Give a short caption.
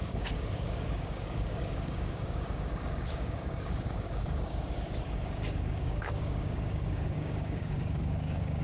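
Scania G450 truck's diesel engine idling.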